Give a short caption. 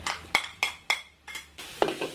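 Metal spatula scraping and clacking against a steel wok as chopped garlic and onion are stirred in hot oil.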